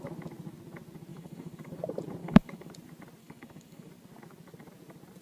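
Fishing line being wound by hand onto a plastic handline spool while bringing in a fish: a fast run of faint rubbing ticks that fades in the second half, with one sharp click about two and a half seconds in.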